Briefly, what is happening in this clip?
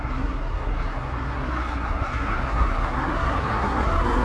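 Mercedes-Benz B-Class Electric Drive driving, heard as tyre and road noise with no engine note, with traffic around.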